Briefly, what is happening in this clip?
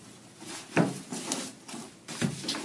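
Books and belongings being taken out of a backpack by hand: rustling.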